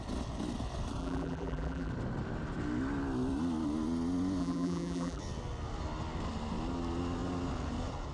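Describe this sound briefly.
Dirt bike engine heard from on board, its pitch climbing and dropping again and again as the throttle is worked and gears change over rough trail, over a steady low rumble.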